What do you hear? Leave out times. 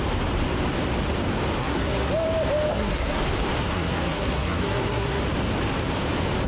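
Hurricane-force eyewall wind and driving rain, a dense steady rush with heavy wind buffeting on the microphone.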